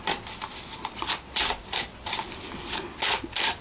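Tarot deck being shuffled and handled: a string of irregular sharp card snaps and rustles, bunched near the start and again in the last second.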